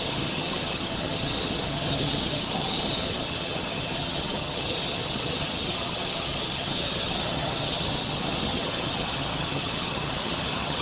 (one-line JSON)
{"title": "Bandar Kota Bharu, Kelantan, Malaysia - Edible Bird Nest farming in Kota Bharu, Kelantan, Malaysia", "date": "2019-08-28 00:10:00", "description": "Midnight stereo recording outside a building used for Edible Bird Nest farming, continuously playing a short loop of nesting Swifts to attract birds.", "latitude": "6.13", "longitude": "102.24", "altitude": "14", "timezone": "Asia/Kuala_Lumpur"}